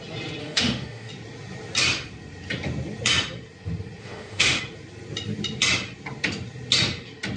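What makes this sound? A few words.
hand tools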